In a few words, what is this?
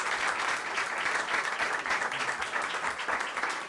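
applause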